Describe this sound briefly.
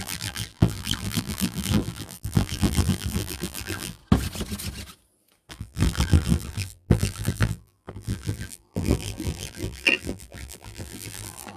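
Sticky lint roller rolled back and forth over a card mat, its adhesive sheet crackling and rasping in long stretches with short pauses.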